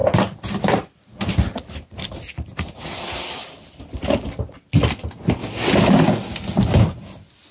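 Large cardboard box being handled and turned over: scraping and rustling with several sharp knocks, the sharpest about two-thirds of the way through.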